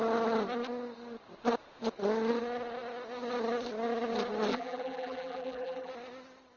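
Insect buzzing, a steady buzz that wavers slightly in pitch. It breaks off twice briefly, with a couple of clicks, about one and a half to two seconds in, then carries on and fades away near the end.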